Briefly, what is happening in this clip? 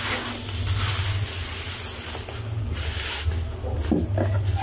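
A cardboard parcel being opened and unpacked by hand: irregular rustling and crinkling of box flaps, wrapping and paper, with scattered clicks and knocks. A steady low hum runs underneath.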